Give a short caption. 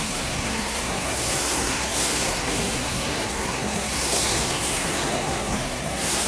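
Bottling-line machinery of a packaged drinking water plant running.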